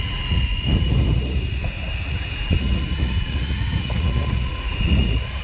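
A motor running with a steady high whine, over low gusts of wind buffeting the microphone.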